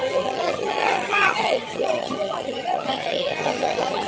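Several voices shouting and chattering over one another, with calls rising and falling in pitch.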